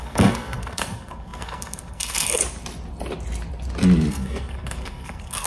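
A man bites into a potato chip topped with pickled pig lip, with a sharp crunch about half a second in, then chews it with soft crunching and crackling. He gives a short hummed 'mm' a little past the middle.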